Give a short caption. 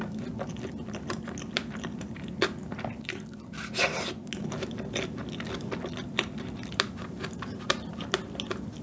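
Close-miked eating: biting into a fresh strawberry and a piece of chocolate cream cake, with steady wet chewing and crunching and a few sharper bites along the way.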